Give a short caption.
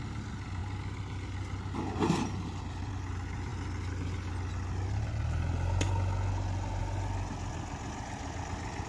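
Diesel engines of a farm tractor and a JCB backhoe loader running, with the engine pitch stepping up and down as they are worked; the tractor is hauling a trolley loaded with sand.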